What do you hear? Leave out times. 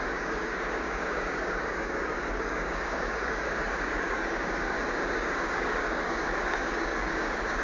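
The Sexton self-propelled gun's Continental R975 radial petrol engine runs steadily under way, heard from on board.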